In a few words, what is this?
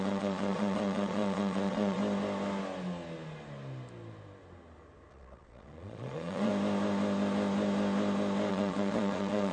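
car engine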